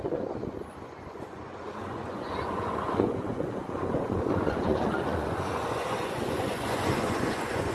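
Road vehicle noise: a steady rush of moving traffic, growing louder about one and a half seconds in and then holding steady.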